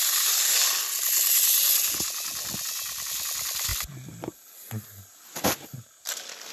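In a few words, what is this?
toy train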